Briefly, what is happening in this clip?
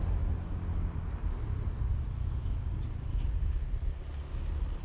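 Ride noise from a motor scooter on a town street: heavy wind rumble on the microphone of a camera mounted on the moving scooter, over the scooter's engine and passing traffic.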